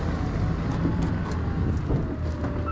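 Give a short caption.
Forklift engine running with a wavering whine while lumber bundles are set on a flatbed trailer.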